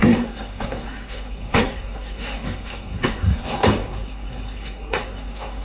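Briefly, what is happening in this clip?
Broom and long-handled dustpan being used on a tiled floor: scattered light knocks and scrapes.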